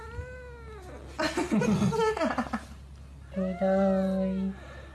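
Kitten calling three times: a faint arching meow at the start, a louder, rougher yowl about one and a half seconds in, and a steady held call near the end.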